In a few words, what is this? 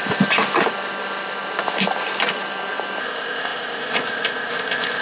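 handling noise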